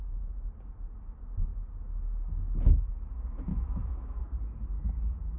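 Low steady rumble with one heavy thump about two and a half seconds in and a sharp click near the end.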